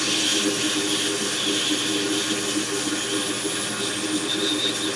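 Hot air rework station blowing a steady hiss of hot air onto the logic board, reflowing a newly placed SMD backlight fuse in flux.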